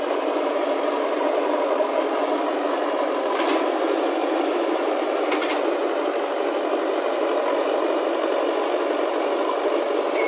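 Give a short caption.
A vehicle or machine engine running steadily.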